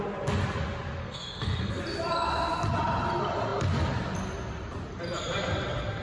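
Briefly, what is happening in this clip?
Basketball bouncing on a hardwood gym floor in irregular thuds.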